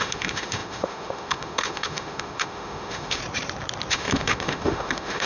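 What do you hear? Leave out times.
Irregular sharp clicks and crinkles of a plastic-and-card blister pack being handled, the packaging of a DMT credit-card-size diamond whetstone.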